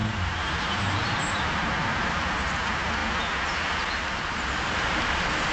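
Steady outdoor background hiss, with no distinct bird calls standing out.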